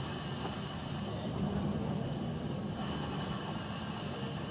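Steady hiss in the cab of GWR steam railmotor No.93, over the low rumble of the carriage running slowly on the rails. The hiss eases about a second in and comes back about three seconds in.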